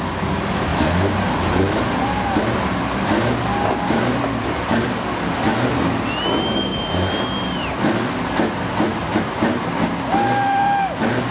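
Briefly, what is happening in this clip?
Diesel semi trucks running.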